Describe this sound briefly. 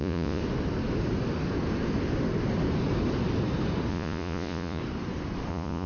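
Wind buffeting the microphone in a loud, steady low rumble, over the wash of breaking surf.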